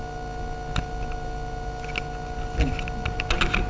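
Keys and buttons of a laptop at a lectern being pressed: a few scattered clicks, then a quick flurry of louder clicks near the end, over a faint steady hum.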